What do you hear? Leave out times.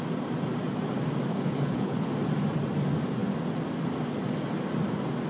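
Porsche Cayman S flat-six engine heard from inside the cabin at speed, over road and wind noise.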